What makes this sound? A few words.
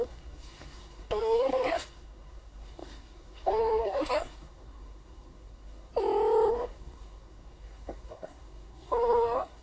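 cat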